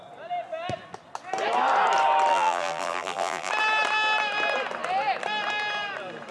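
A football struck once for a penalty kick, a single thud about half a second in, then the players shouting and yelling loudly as the penalty goes in for a goal.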